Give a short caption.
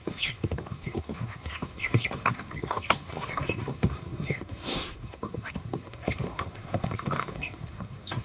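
A flock of young chickens cheeping and clucking while they feed, with many quick taps of beaks pecking at the metal feeder pan.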